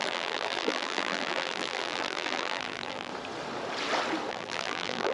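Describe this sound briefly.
Small lake waves lapping and splashing on the shore right at the microphone.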